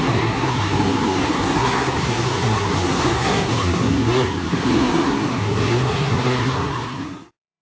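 Dirt-track race cars running around the oval in a pack, engines at speed with the pitch rising and falling as cars pass. The sound cuts off suddenly near the end.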